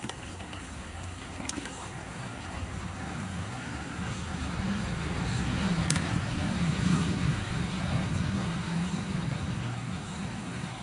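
Water sloshing and trickling, with a low rumble that swells about halfway through and a few small clicks.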